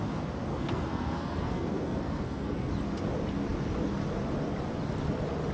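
Small outboard motor of a wooden river ferry boat running steadily as the boat pulls away from the landing, with wind buffeting the microphone.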